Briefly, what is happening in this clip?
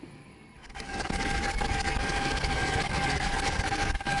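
Helicopter running, heard from aboard.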